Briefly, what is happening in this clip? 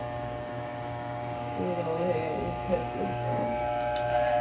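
Wahl Designer electromagnetic hair clippers running with a steady buzz while cutting hair.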